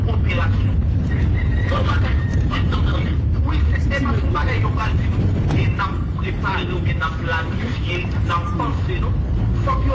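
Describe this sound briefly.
Voices talking over a loud, steady low rumble.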